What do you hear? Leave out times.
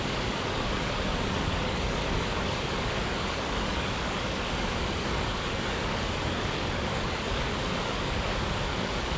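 Steady, even rush of falling water, like a waterfall.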